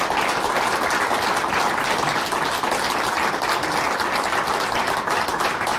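Studio audience applauding steadily: a dense patter of many hands clapping.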